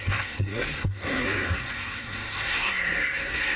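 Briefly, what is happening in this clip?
KTM 125 two-stroke motocross bike engine revving up and down with the throttle through ruts and corners, close to the microphone.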